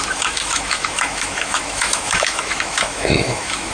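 Computer keyboard being typed on quickly: short, sharp key clicks at an uneven pace, several a second, as keyboard shortcuts and formula entries are keyed in.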